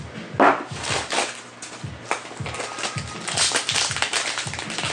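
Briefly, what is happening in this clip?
Yu-Gi-Oh! trading cards being handled by hand.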